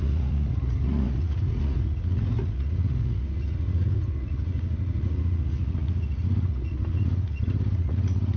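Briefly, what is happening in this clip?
Honda Pioneer 1000 side-by-side's parallel-twin engine, fitted with an aftermarket HMF exhaust, running under load up a rocky trail, heard from inside the cab. The engine note rises and falls with the throttle, with occasional knocks and rattles as the machine goes over rocks.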